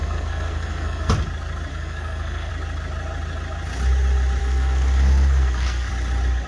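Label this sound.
van engine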